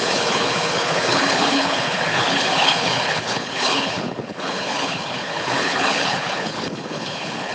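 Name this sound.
freight train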